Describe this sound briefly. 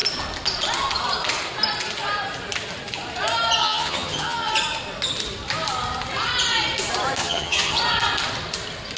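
Chatter of players and spectators in a school gymnasium, with short sharp knocks scattered throughout from a basketball bouncing on the hardwood floor.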